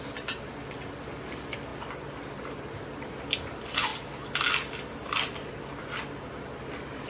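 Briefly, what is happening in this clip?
Close-up eating sounds.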